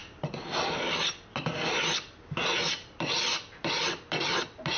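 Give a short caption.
A handheld Work Sharp Field Sharpener's finer abrasive is stroked along the edge of a double-bitted axe, honing it toward a razor edge.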